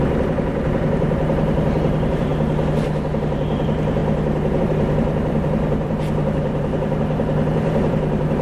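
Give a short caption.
Isuzu 2PG-LV290N3 city bus's four-cylinder turbo diesel engine running with a steady drone.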